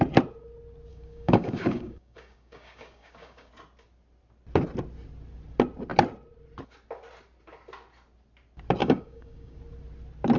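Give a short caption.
Small lidded cosmetic jars and cardboard shipping boxes being handled on a table: scattered clicks and knocks as jars and boxes are picked up and set down.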